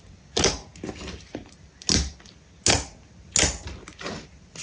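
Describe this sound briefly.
Slime being worked by hand, giving a string of short, sharp squishes and pops.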